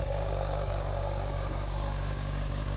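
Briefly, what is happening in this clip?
2018 Honda CB1000R's inline-four engine idling steadily.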